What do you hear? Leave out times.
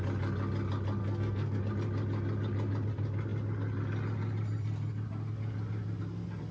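Inboard V8 engine of a wooden cabin boat starting up.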